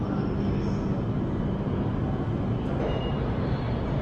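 Busy railway station ambience: a steady low rumble and hum of trains and crowd, with one short high beep about three seconds in.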